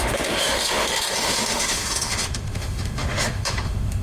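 A compact impact wrench hammers on a 13 mm engine-mount bolt for about two and a half seconds, breaking it loose with a rapid rattling. Then come a few quieter clicks and scrapes as the long bolt is drawn out on its socket extension.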